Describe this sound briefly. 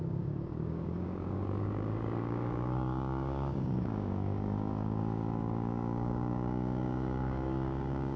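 Kymco Downtown 350i scooter's single-cylinder engine under way.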